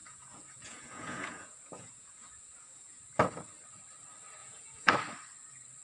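Sawn wooden planks being laid and shuffled on a stack, knocking against each other. There is a softer scraping shuffle about a second in, then two sharp wooden knocks a little under two seconds apart.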